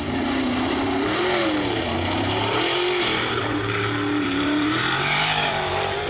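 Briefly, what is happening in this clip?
Mud truck engines revving hard, the pitch rising and falling again and again.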